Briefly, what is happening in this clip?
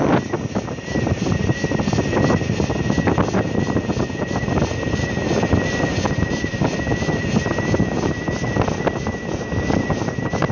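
E-bike's electric motor giving a steady high whine while riding, under heavy gusty wind noise on the microphone.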